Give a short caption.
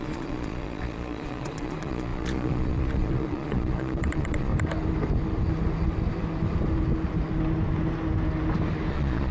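Bicycles rolling along a paved path with a steady hum from knobby tyres on tarmac, drifting slightly in pitch with speed.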